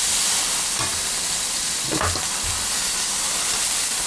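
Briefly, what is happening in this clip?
Bell pepper strips sizzling in hot oil in a stainless steel frying pan, stirred with a wooden spatula, with an occasional knock.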